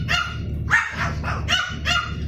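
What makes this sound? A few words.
dog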